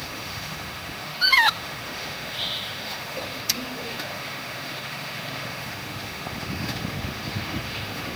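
Mostly near silence, broken about a second in by one brief, quavering high squeak from a newborn baby macaque feeding on a milk bottle.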